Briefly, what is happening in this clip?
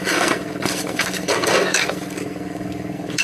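Steady hum of a small mains electric motor, from the spray booth or airbrush compressor, with short irregular bursts of airbrush hiss and small handling noises as a model tank turret is sprayed.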